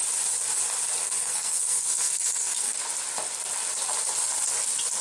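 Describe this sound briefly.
Marinated chicken kabab pieces deep-frying in hot oil in a kadai: a steady high sizzle with scattered pops and crackles.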